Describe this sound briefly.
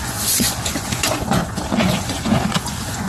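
A horse nuzzling right at the phone.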